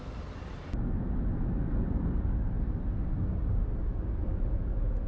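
Outdoor street noise for about a second, then a cut to the inside of a moving Toyota van: a steady, loud, deep road and engine rumble in the cabin.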